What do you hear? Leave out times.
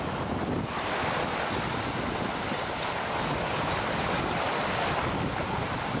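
Lake Michigan waves washing in, with wind rumbling on the microphone.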